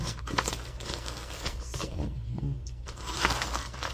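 Clear plastic poly bag crinkling and rustling as it is handled, with a louder stretch of crinkling about three and a half seconds in.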